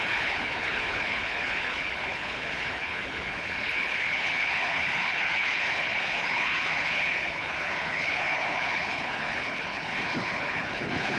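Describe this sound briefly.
Airbus A319-111 airliner's twin CFM56-5B turbofans running at taxi power, a steady high whine over a lower hum that swells and eases a little as the aircraft taxis closer.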